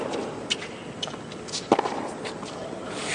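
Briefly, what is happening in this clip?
Tennis ball struck by rackets in a rally.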